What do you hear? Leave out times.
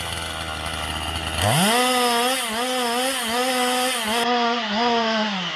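Chainsaw cutting into a tree trunk at full throttle.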